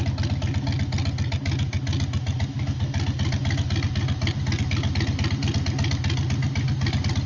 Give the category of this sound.
Sound effects > Vehicles